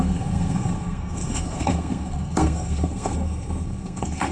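Raw chicken being mixed with yogurt and spices in a vessel: scattered knocks, the sharpest about two and a half seconds in, over a low steady hum.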